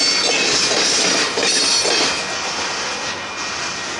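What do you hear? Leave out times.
Covered hopper cars of a freight train rolling past: steel wheels clacking over rail joints with high wheel squeal at times.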